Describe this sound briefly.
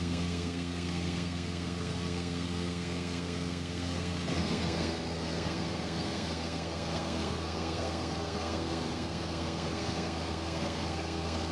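Steady drone of a Cessna 172 Skyhawk's piston engine and propeller in cruise, heard from inside the cabin.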